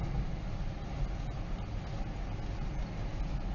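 Steady low rumble of an older pickup truck driving, heard from inside the cab.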